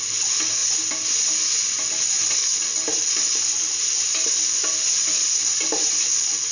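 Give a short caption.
Red and green bell pepper pieces, green chilies and garlic sizzling in oil in a steel pan, a steady hiss, while a spatula stirs them with scattered scrapes and taps on the metal.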